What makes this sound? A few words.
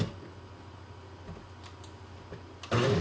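blender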